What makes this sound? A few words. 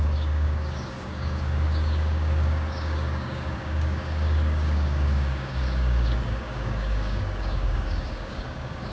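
birds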